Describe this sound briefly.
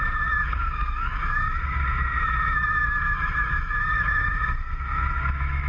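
Motorcycle running at road speed, heard from its own camera mount: a heavy low wind-and-road rumble under a whine that slowly rises and falls with speed.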